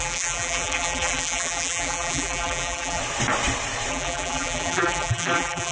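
Steady sizzle of food frying in an oiled pan, with several sharp knocks of a knife on a cutting board as a red onion is cut, the loudest near the end.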